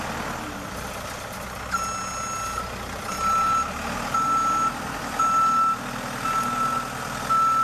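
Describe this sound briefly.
Ford New Holland 675E backhoe loader's diesel engine running under load as it drives on gravel.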